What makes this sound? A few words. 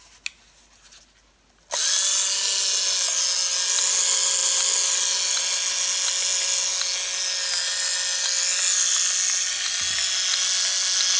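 camera motor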